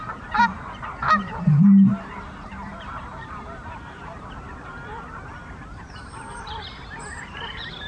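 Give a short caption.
Geese honking.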